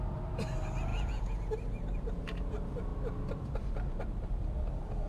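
A car driven hard on a race circuit, heard from inside the cabin: loud, steady engine and road noise. A run of short, high chirps and clicks comes over it in the first few seconds.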